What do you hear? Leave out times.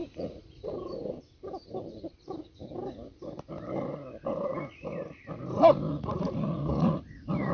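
Old English Sheepdog puppies growling and barking as they play, in many short sounds in quick succession.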